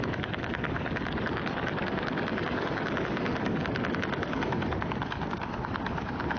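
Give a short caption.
Loud, steady wind rushing over the microphone of a skydiver's helmet camera under an open parachute canopy.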